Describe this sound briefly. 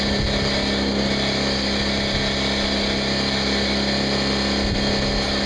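A motor running steadily.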